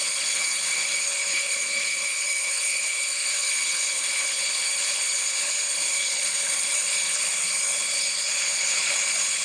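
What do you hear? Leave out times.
Electric motor and drivetrain of a Walkera 4F200LM RC helicopter, a scale Lama, giving a steady high whine as it hovers.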